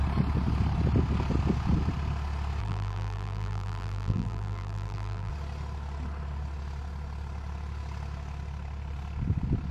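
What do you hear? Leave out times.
A Farmtrac 60 PowerMaxx 55 hp tractor's three-cylinder diesel engine runs steadily under load, pulling an eight-disc harrow through the soil. The engine fades gradually as the tractor moves away.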